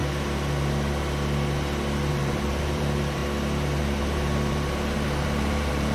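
Newly rebuilt Land Rover 2.25 litre petrol four-cylinder engine running steadily at a fast idle of about 2000 rpm, held up by the early stage of the choke on its first start-up. Its rocker clearances are a fraction wide, the cause of a tapping from the valve gear.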